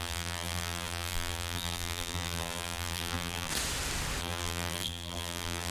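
Basketball bouncing and hitting hands during play on a hard outdoor court, with sneakers squeaking twice, over a steady rushing background noise.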